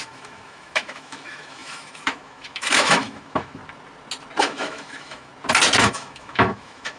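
A cat's paws and claws knocking and scraping against a computer tower's case: scattered light taps and clicks with a few short scrabbling scrapes, the loudest about three seconds in and again near six seconds.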